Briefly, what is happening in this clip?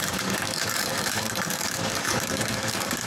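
Small hand trowel dragged slowly over wet cement, a continuous gritty scraping with dense irregular clicks as the blade smooths the surface.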